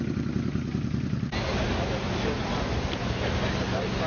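Wind noise on the camera microphone with a crowd talking in the background. About one and a half seconds in, the sound changes abruptly to a brighter, hissier rush.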